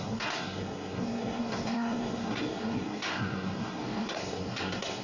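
Electric chain hoist on a test rig: a steady hum with sharp metallic clinks of the load chain at irregular intervals, about eight in five seconds.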